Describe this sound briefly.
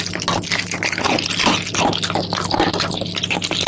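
A Shiba Inu chewing and crunching chicken feet: a close, continuous run of bites with many small cracks of bone coming quickly one after another.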